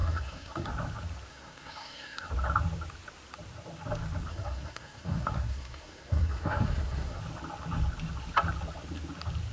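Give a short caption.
Wind buffeting the microphone and water lapping against a small boat's hull, in irregular surges.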